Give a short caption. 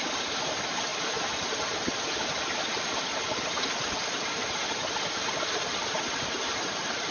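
Grey gold-ore slurry pouring steadily out of two discharge pipes into a concrete pit as the leaching tanks are emptied.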